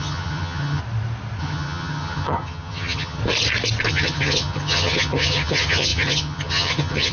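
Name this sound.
fork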